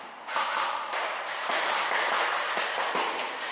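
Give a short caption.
Airsoft guns firing in rapid strings of shots, in several bursts.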